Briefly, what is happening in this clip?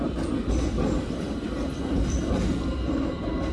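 Hong Kong double-decker tram with VVVF traction, heard from on board, running on street track: a steady rumble of the wheels with frequent clicks and clatter over the rails.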